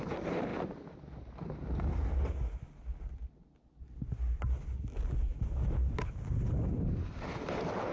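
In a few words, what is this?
skis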